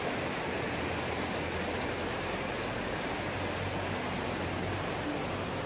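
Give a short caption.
Mountain stream rushing over rocks: a steady, even rush of water.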